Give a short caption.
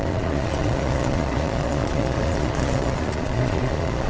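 Side-by-side UTV engine running under way on a dirt track, with tyre and road noise.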